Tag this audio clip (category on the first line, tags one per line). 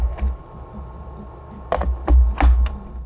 Sound effects > Objects / House appliances
Blue-brand
Blue-Snowball
close
container
foley
lid
open
plastic